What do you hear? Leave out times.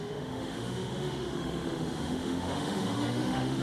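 Several small dirt-bike engines revving as riders circle a dirt oval, their overlapping pitches repeatedly rising and falling as they accelerate and ease off through the corners.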